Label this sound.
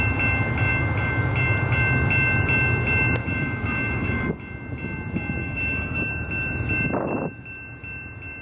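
crossing bell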